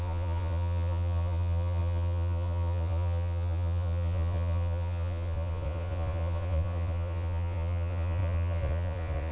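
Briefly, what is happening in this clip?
JCB 3DX backhoe loader's diesel engine running steadily under load as the front loader bucket pushes and levels soil.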